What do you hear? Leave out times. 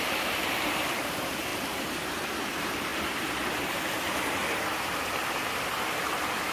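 Small rocky jungle stream cascading over boulders: a steady rush of running water, swelling and easing a little in level.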